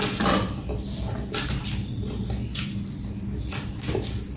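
Close-up eating sounds: a person chewing, with a few short, sharp clicks and smacks scattered through, over a steady low hum.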